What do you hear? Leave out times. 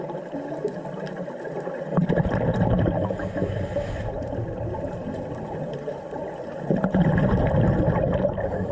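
Scuba diver breathing through a regulator underwater, in a slow cycle.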